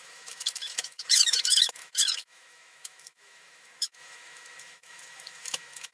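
Squeaks and scrapes of metal parts being handled inside a desktop computer case as the power supply is worked loose, heaviest between about one and two seconds in, followed by a few small clicks.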